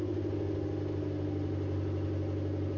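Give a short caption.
Suzuki G16B 1.6-litre four-cylinder EFI engine running at a steady idle, with no revving.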